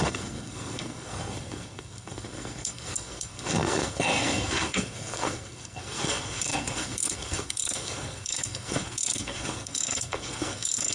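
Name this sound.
ratchet wrench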